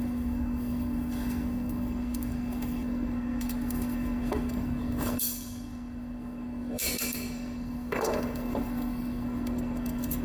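Steel retaining ring being worked out of the groove in a hydraulic cylinder rod eye with circlip pliers and a screwdriver: scattered metallic clicks and scrapes, the sharpest a quick cluster about seven to eight seconds in, over a steady low hum.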